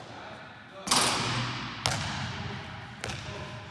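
A basketball shot: the ball strikes the hoop about a second in with a loud hit that rings on in the gym, then bounces on the hardwood court twice more, about a second apart.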